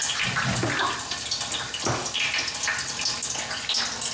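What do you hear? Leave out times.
A thin stream of water from a straw trickling and splashing steadily into shallow water in a metal baking tray, pushed out of a plastic bottle by the air from a balloon fitted over its neck.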